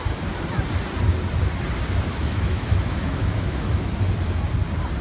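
Steady rush of water, with wind buffeting the microphone in irregular low rumbles.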